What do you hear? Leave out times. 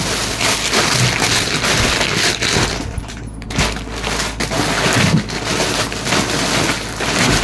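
Crinkling and rustling from a folded cotton suit piece and its wrapping being handled, in irregular bursts with sharp crackles.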